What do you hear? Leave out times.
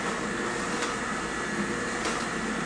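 Nama J2 cold-press juicer running steadily, its slow auger motor humming with a steady whine as it presses a hopper load of kale, apple and cucumber, with a few short clicks along the way.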